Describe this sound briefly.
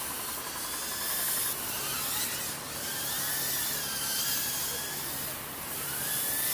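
Mobula 6 tiny FPV whoop drone in flight.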